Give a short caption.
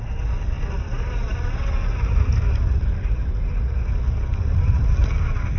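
Small electric motor and gearbox of a 1/24-scale Kyosho Mini-Z 4x4 RC crawler with a Furitek brushless system, whining thinly as the truck crawls, the pitch wavering up and down with the throttle. Under it is a steady low rumble, and there are a couple of faint clicks.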